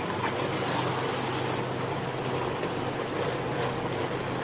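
Mutton, onions and ginger-garlic paste sizzling in oil in a pressure cooker as they fry, stirred with a metal spatula; a steady sizzle with a sharp click of the spatula at the start. The sound cuts out for a moment near the end.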